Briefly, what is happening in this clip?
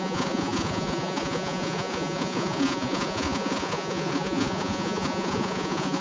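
JCB 3DX Super backhoe loader's diesel engine running steadily as the backhoe arm digs. Its note dips and recovers a few times under the hydraulic load, with a steady higher whine above it.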